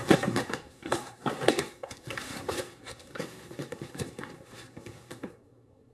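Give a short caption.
Hands mixing sticky yeast bread dough in a ceramic bowl: a quick, irregular run of squelches and knocks in two stretches.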